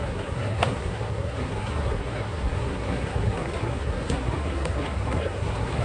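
Wind buffeting the microphone outdoors: an uneven low rumble over a steady rushing hiss, with a few faint clicks.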